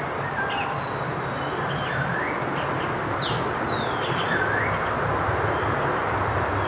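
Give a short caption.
Outdoor nature ambience: a steady high insect drone over a constant hiss, with scattered short bird chirps.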